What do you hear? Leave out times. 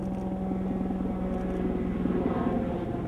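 Piasecki X-49A compound helicopter, a modified SH-60F Seahawk with lifting wings and a ducted propeller in place of the tail rotor, flying by in a steep banked turn. Its rotor and engine noise is steady.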